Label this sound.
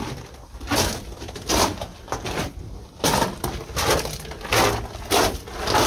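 footsteps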